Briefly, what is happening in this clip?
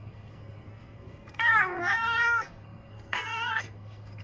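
Domestic cat meowing close to the microphone.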